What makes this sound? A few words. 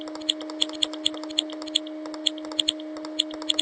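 computer mouse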